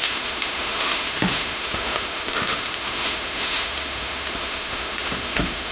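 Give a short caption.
Omelette sizzling faintly in a nonstick frying pan, with a few scattered light knocks as a wooden spatula folds it over and presses it down.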